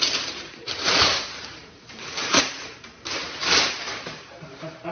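Brown kraft packing paper rustling and crumpling as it is pulled out of a box and handled, in four or five loud swishes about a second apart.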